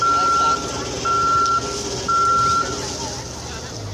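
Boom lift's motion alarm beeping: a steady single-pitched beep about half a second long, repeating once a second three times and then stopping, with the machine's engine running underneath.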